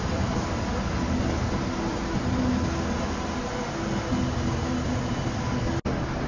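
Textile mill machinery running, a steady loud mechanical drone with a faint hum. It breaks off for a split second about five and a half seconds in.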